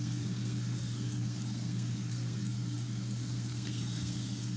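Steady low hum.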